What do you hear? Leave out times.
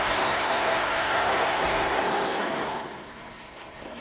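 V8-engined chainsaw running and cutting through large logs, with two long stretches at high revs under load and a brief drop between them, and quieter running before and after.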